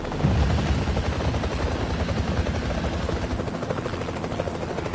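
Helicopter rotor and turbine noise heard from inside the open-door cabin: a fast, steady blade chop, with a heavier low rumble that swells about half a second in and eases after about three and a half seconds.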